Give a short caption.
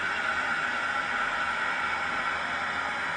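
Compressed air venting out of a hyperbaric chamber as the pressure is let down: a loud steady hiss that starts suddenly, its pitch sinking slowly. The falling pressure is fogging the air in the chamber.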